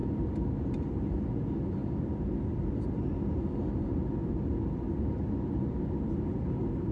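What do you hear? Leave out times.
Steady cabin noise of an Airbus A320-232 heard from a window seat over the wing, as the airliner descends towards landing: a low, even rumble of its IAE V2500 engines and the airflow, with a faint steady tone above it.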